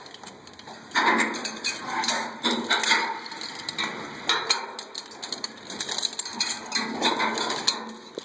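Irregular knocking and scraping inside a water tank, several louder clattering bursts about every one to two seconds.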